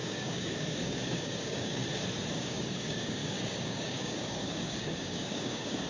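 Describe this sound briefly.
Steady loud hiss of steam from a standing 7¼-inch gauge miniature steam locomotive.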